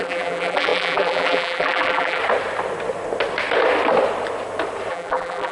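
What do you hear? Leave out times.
Skateboard wheels rolling on smooth stone paving, with repeated sharp clacks from the wheels crossing tile joints and the boards knocking the ground.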